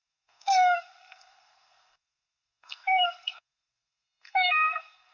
Sound of my cat who can't really meow trying her hardest
meow, meowing